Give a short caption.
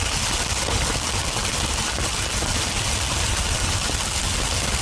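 Food frying in hot oil in a wok: a dense, crackling sizzle.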